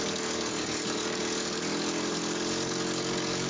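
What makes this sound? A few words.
pony engine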